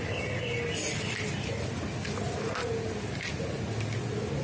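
A baby monkey handling hard plastic toys, making about six light, sharp clicks and knocks spread over a few seconds.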